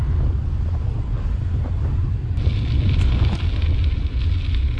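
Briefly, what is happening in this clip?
Wind rumbling on the microphone of a camera on a moving bicycle, with tyre noise underneath.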